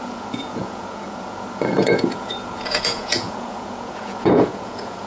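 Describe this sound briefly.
Cast-iron lid being set onto a small cast-iron Dutch oven.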